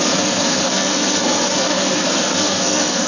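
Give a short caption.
Boat engine idling: a steady hum with a few constant low tones under a wash of noise.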